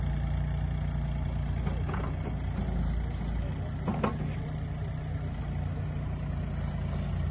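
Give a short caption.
Wacker Neuson EZ38 mini excavator's diesel engine running steadily while the machine digs, with a few sharp knocks as the bucket works in the ground.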